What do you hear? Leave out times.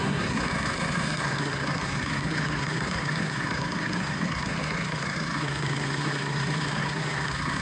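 JCB 3CX backhoe loader's four-cylinder diesel engine idling steadily.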